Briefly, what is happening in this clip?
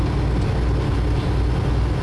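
Steady engine drone and road noise inside a truck cab cruising at highway speed, a constant low hum with no change in revs.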